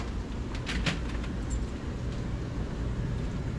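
Street-market ambience: a steady low rumble, with three short sharp clatters in the first second or so.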